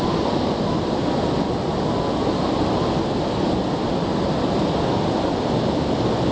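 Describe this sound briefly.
Steady rushing of a shallow, rocky river flowing over stones and rapids.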